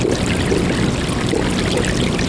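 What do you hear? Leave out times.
Water lapping and trickling in a drinking trough as desert bighorn sheep drink.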